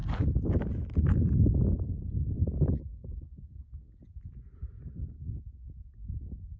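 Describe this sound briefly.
Footsteps crunching on loose desert gravel, with knocks and rubbing from the handheld camera being carried.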